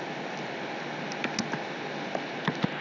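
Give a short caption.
Computer keyboard keystrokes clicking in irregular bursts separated by pauses as text is typed, over a steady faint hiss.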